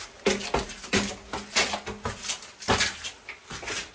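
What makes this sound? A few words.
footsteps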